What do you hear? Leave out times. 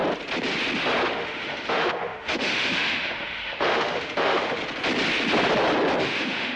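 Gunfire in a firefight: near-continuous bursts of automatic small-arms fire mixed with single shots.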